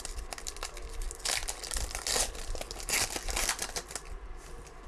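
Foil trading-card pack wrapper being torn open and crinkled by hand, in irregular bursts of crinkling that are loudest between about one and a half and three and a half seconds in, then die down near the end.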